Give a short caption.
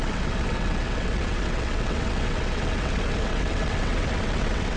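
Helicopter in flight, heard from inside the passenger cabin: a loud, steady drone of rotor and engine with a deep low rumble and a thin, steady whine over it.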